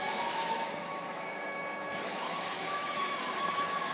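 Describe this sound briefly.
Metalworking machine running with a steady whir, with faint held tones and a slowly wavering tone above it.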